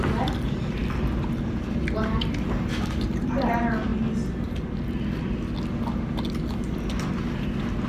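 Close-up chewing of chicken nuggets and fries, with small mouth clicks scattered through. Brief faint voices come in about two and a half and three and a half seconds in.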